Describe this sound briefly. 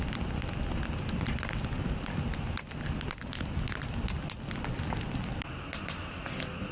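Split firewood logs burning in a fire pit, crackling with irregular sharp pops.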